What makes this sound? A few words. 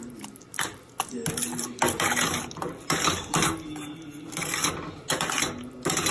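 spoon and pan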